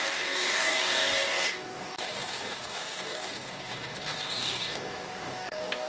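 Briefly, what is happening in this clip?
Band saw running and cutting through pine boards, the blade hissing through the wood over a steady motor tone. The cutting noise drops briefly a few times as the boards are repositioned between cuts.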